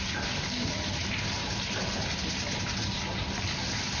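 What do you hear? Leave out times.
Steady kitchen hiss with a faint hum, over which plastic-gloved hands stuffing tofu with shrimp filling make scattered soft clicks and rustles.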